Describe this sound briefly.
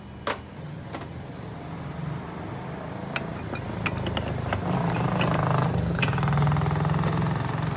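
Sharp metal clinks and clacks of aluminium moka pots being handled, unscrewed and set down on a metal stove top.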